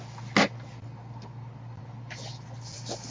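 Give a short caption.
Sealed cardboard trading-card hobby boxes being handled and set down on a stack.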